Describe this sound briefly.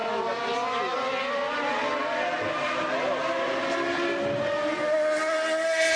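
Súper TC2000 touring car engines at racing speed through a corner, one car after another, the pitch falling on braking and rising again on the throttle.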